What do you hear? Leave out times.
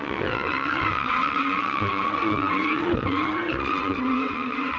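BMW M2 coupe's turbocharged straight-six held at high revs as the car spins donuts, its rear tyres squealing continuously through the slide.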